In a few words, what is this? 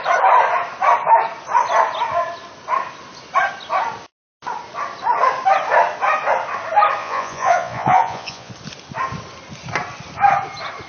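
dog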